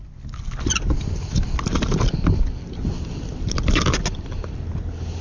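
A hooked bass splashing at the surface and being swung aboard the boat, with a handful of sharp knocks and splashes; the loudest come about three and a half seconds in as the fish comes over the side. A low steady hum runs underneath.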